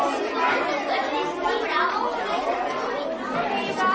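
Many children's voices chattering at once, overlapping so that no single word stands out.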